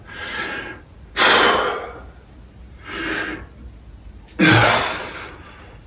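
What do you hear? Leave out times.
A man breathing hard from exertion during a dumbbell shoulder set.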